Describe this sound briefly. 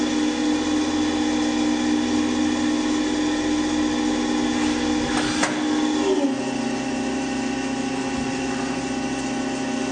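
Haas SL-20T CNC lathe running a program.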